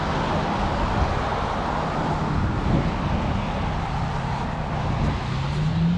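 Road traffic on a busy street: steady tyre and engine noise, with one vehicle's engine rising in pitch near the end.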